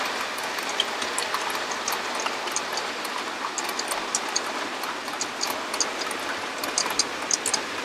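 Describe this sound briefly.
OO gauge model trains running on the layout: a steady rolling rush of wheels and motors with many quick clicks of wheels over rail joints and pointwork.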